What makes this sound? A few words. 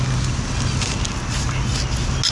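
hand trowel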